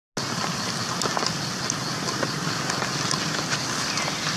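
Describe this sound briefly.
Steady low outdoor hum with a few faint scattered clicks and rustles.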